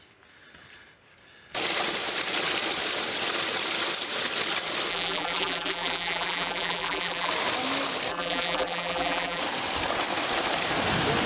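Small mountain stream rushing over rocks, a steady rush of water that cuts in suddenly about one and a half seconds in after a faint opening.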